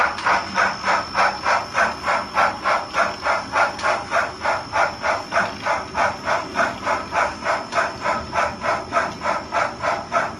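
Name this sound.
model train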